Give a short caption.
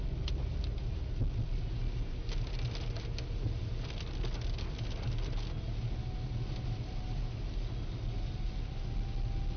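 Inside a moving car in rain: a steady low rumble of tyres and engine on the wet road, with scattered sharp taps of raindrops hitting the windscreen and body.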